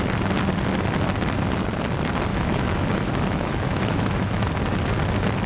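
DJI Phantom quadcopter's motors and propellers running steadily, heard up close from the GoPro mounted on the drone, mixed with wind on the microphone.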